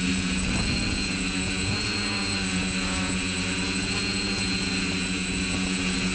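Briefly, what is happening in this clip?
Quadcopter's electric motors and propellers whining close to the onboard camera, the pitch wavering as the throttle changes. After the quad sets down.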